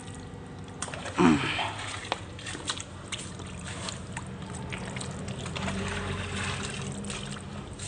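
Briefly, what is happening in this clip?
Shallow muddy canal water sloshing and trickling as hands scoop and dig in the mud and water.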